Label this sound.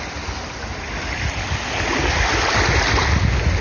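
waves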